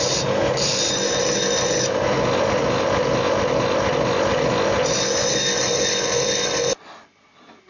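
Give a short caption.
A steel V-chisel edge being sharpened on an abrasive stone.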